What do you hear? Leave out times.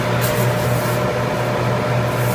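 Alcohol marker tip rubbing on paper as a page is colored in, over a steady low hum.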